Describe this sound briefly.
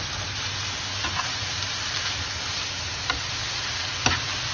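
Minced pork, bean sprouts and carrot sizzling steadily in a hot oiled pan while being stir-fried, with a metal spoon scraping and clicking against the pan now and then, in a few quick clusters.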